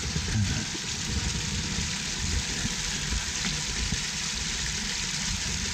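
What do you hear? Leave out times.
Water trickling and splashing steadily down a small stone cascade into a pond.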